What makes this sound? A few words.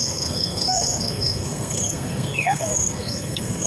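insects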